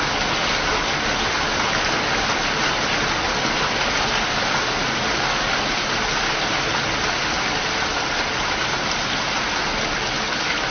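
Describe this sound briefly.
Heavy rain falling, a steady even hiss with no let-up.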